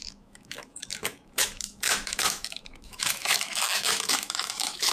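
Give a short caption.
Clear protective plastic film being peeled off a metal PC case side panel.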